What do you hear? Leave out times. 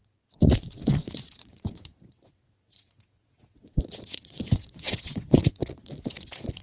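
Close scratching, scraping and rubbing in irregular bursts as a Bengal kitten paws at the phone and the fabric around it, right against the microphone.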